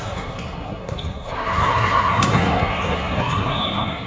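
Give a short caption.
A basketball bouncing on an indoor court.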